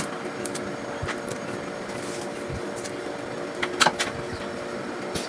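Short crisp crackles and taps of plastic 1000-peso banknotes being handled and laid on a table, loudest about four seconds in, with a couple more near the end. A steady low hum runs underneath.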